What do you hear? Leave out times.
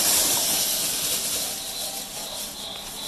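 Australian Shepherd puppies playing and wrestling over a steady hiss.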